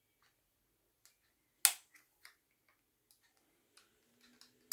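Scattered small clicks and light scrapes of an Allen key working the stock screw of a PX100 gun loose, with one sharp click about two seconds in and another near the end.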